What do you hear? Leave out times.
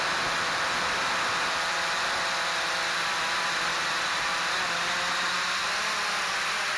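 Quadcopter's electric motors and propellers whining steadily over a constant hiss, the pitch of the whine wavering up and down as the motor speeds change.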